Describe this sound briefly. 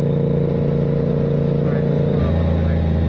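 Yamaha MT-07's parallel-twin engine running at a steady pace under way.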